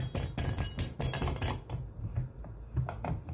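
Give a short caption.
Pressure cooker lid being fitted and closed.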